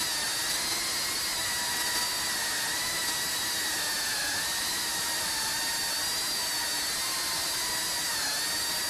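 FPV drone's electric motors and propellers running in flight with a loud, steady high-pitched whine, the pitch wavering slightly as the throttle shifts and dipping briefly near the end.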